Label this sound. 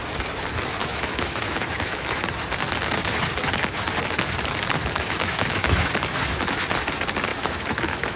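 rain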